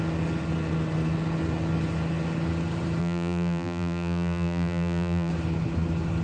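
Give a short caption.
Snowmobile engine running steadily while riding across a frozen lake.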